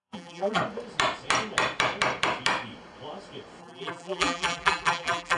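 Wood chisel being struck with a mallet, chopping out the waste between dovetails: a quick run of sharp knocks, a pause of about a second and a half, then another quick run.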